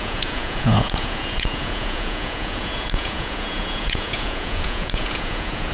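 Computer mouse buttons clicking about half a dozen times, a second or so apart, over a steady microphone hiss.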